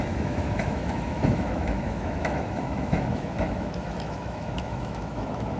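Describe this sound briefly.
Red-and-cream HTM GTL8 articulated tram running past at low speed, its steel wheels rumbling on the rails.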